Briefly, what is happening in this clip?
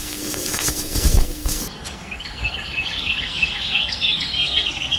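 Scattered soft taps and clicks.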